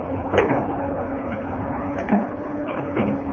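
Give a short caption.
Hyundai crawler excavator's diesel engine running steadily under load while its bucket digs and presses the soil of a ditch.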